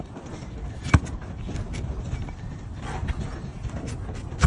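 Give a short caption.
A large flat hoof-trimming blade paring through an overgrown donkey hoof against a wooden block: irregular sharp cracks and knocks as slices of horn are cut away, with dull thumps in between.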